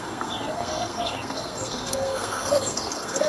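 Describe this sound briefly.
Birds calling outdoors.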